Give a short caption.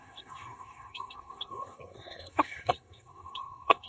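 A hen clucking softly and chicks peeping as they feed, with scattered sharp taps of beaks pecking at the feed bowl, in clusters several times.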